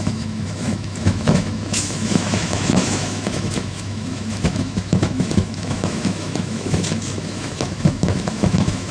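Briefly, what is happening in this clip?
Two Turkish Angora kittens playing on a quilted bedspread: soft, scattered taps and scuffs of paws on fabric with the rustle of a ribbon wand toy.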